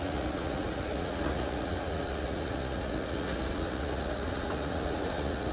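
Singapore MRT train carriage interior: the steady rumble and hum of the train running along the track.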